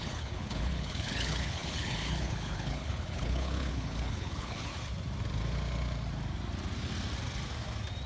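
Motorcycle engines running in a slow, crowded traffic jam on a dirt road: a steady low rumble.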